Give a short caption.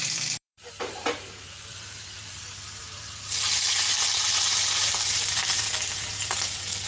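Garlic and dried red chillies frying in hot mustard oil in a small tadka pan, sizzling steadily.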